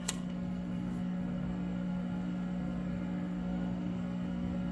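Monarch 10ee lathe humming steadily with a fixed pitch, while two sharp metallic clicks come right at the start as a tool holder is set onto the quick-change toolpost.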